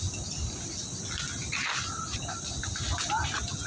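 Wood fire burning faintly around the base of a large tree trunk over a steady high hiss, with a few sharp crackles and pops, two of them clear about one and a half and two seconds in.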